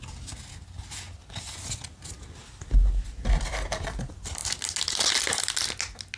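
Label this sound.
foil wrapper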